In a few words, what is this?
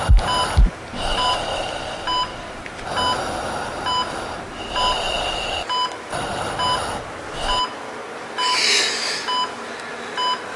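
heart monitor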